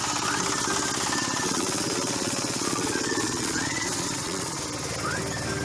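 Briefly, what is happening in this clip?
Single-cylinder diesel engine of a công nông farm cart running hard with a rapid, even knocking beat, working under load as the drive wheel churns through mud.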